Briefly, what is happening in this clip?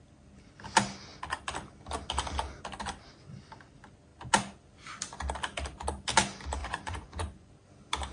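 Typing on a computer keyboard: irregular runs of key clicks with short pauses between them, as a terminal command is typed out.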